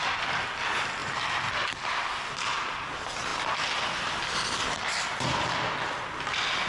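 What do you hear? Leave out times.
Ice hockey rink sounds: skate blades scraping and carving the ice in a steady hiss.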